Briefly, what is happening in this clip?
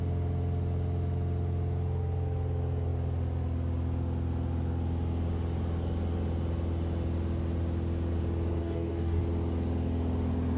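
A Mooney M20F's 200 hp Lycoming IO-360 four-cylinder engine and propeller running hard through takeoff and climb-out, heard from inside the cockpit. It is a loud, steady drone with a deep hum, and its higher tones shift slightly in pitch a couple of times.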